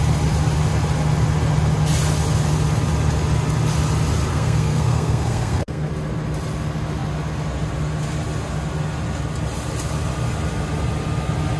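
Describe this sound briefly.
Steady, loud drone of the ventilation fan over a charcoal eel grill, with a low hum. Brief hisses come now and then from the grill.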